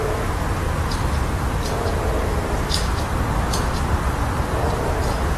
burg/wupper, burger höhe: evangelischer friedhof - the city, the country & me: protestant cemetery
birds, traffic noise of L 407, man cutting bushes
the city, the country & me: july 23, 2012